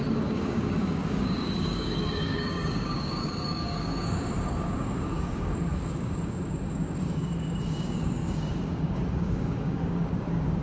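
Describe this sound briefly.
Rubber-tyred metro train pulling into the station.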